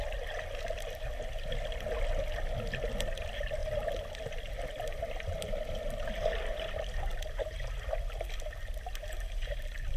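Muffled underwater water noise picked up through a camera's waterproof housing: a steady rushing hiss with a low rumble and scattered faint clicks.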